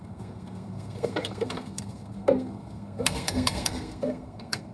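Torque wrench and socket on brake caliper bracket bolts: a string of irregular sharp metallic clicks and clinks as the bolts are tightened to 85 ft-lb.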